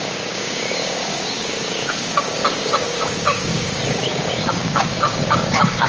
Imaging it's early in the morning about 4am in the summer. It's pitch black around you at a small pond in the middle of the forest. There is no civilization the next 5 kilometers around you. You can't see the hand in front of your eyes. Suddenly a few geese are waking up, get scared and fly away. That was such a shocking moment! O.O
Recorded with two Rode M2.